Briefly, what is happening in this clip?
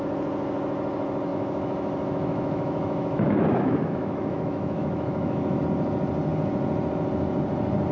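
Steady drone of a warplane's engine overhead.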